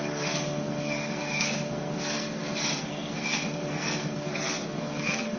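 Spinning reel being cranked to retrieve a lure, a faint rhythmic whir that repeats about every half second with the turns of the handle, over a steady low hum.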